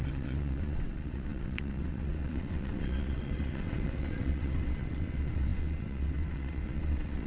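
Jet airliner heard from inside the cabin as it rolls along the ground: a loud, steady low rumble of engines and wheels, with a faint high whine joining from about two and a half seconds in. A single sharp click about one and a half seconds in.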